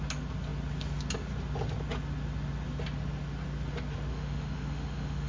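Socket ratchet working the bellhousing bolts, giving a few scattered light metallic clicks and ticks over a steady low hum.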